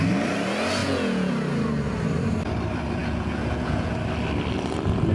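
Supercharged hot-rod engine of a Pontiac Firebird running. It is revved once about half a second in, rising and falling in pitch, then settles back to a steady idle.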